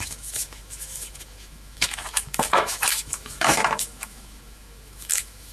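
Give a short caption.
Cardboard phone box and its packaging being handled as the phone is lifted out.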